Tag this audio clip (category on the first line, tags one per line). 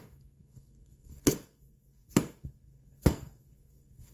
Sound effects > Human sounds and actions
fight
glove
hit
foley
Phone-recording
boxing-glove
boxing